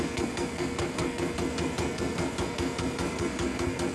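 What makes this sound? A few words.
hydraulic breaker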